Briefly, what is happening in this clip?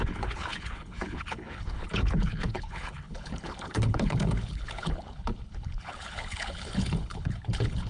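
Water splashing and sloshing around a kayak as a person in the water grabs at its side, with irregular knocks and bumps against the hull.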